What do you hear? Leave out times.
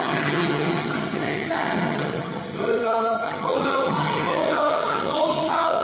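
A basketball bouncing on a hardwood gym floor, with shouting voices echoing in the large gym.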